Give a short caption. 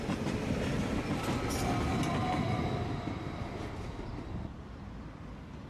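An SOB Stadler FLIRT electric multiple unit passes close by.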